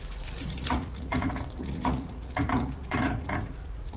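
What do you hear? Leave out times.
A wooden spoon stirring thick tomato sauce in a nonstick frying pan as it simmers: faint scrapes and scattered light taps against the pan.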